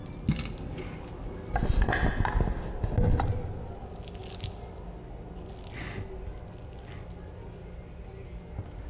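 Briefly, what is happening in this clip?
Soft close-microphone ASMR sounds made with hands and mouth: scattered quiet clicks and taps.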